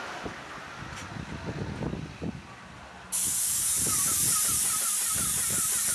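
Airless paint spray gun on an extension pole cuts in abruptly about three seconds in with a steady hiss as paint sprays onto the siding. Before that there is only irregular low rumbling and knocking.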